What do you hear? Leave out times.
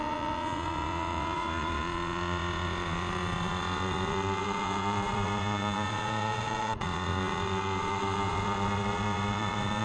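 Single-seater race car engine heard onboard, accelerating hard through the gears: the pitch climbs.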